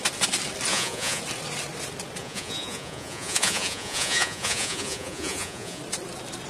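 Hand crushing pressed blocks of dry red dirt: gritty, crunchy crumbling with irregular crackles as the blocks break and dry powder and crumbs fall.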